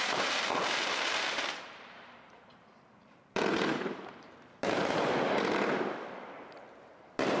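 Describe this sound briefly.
Aerial fireworks shells bursting one after another, each sudden bang trailing off in a fading crackle.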